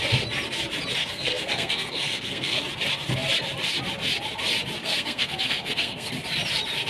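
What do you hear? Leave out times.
Blackboard duster scrubbed quickly back and forth over a chalkboard, wiping off chalk writing.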